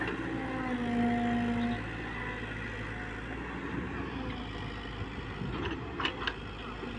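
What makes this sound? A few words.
excavator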